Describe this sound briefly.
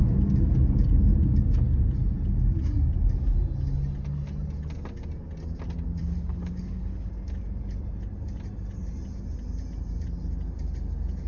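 Car road noise heard from inside the cabin while driving.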